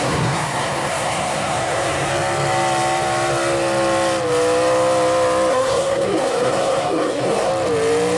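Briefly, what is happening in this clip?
Engines of several full-size demolition derby cars revving hard, their pitch rising and falling again and again as the cars back up and ram each other.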